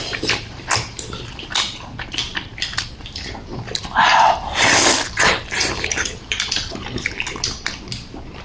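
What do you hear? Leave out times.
A person eating soup dumplings with chopsticks: irregular slurps of hot broth and chewing, close to the mouth.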